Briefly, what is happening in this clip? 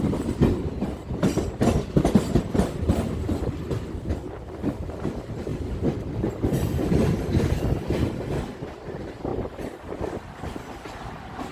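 Rolling trains on adjacent tracks: a steady rumble of carriages with wheels clattering over rail joints in a run of sharp clicks, heard close up from an open train door.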